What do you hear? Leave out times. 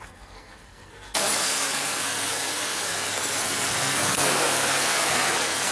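Pressure washer jet rinsing suds off a car's paintwork.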